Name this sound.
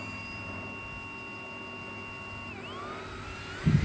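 ducted fan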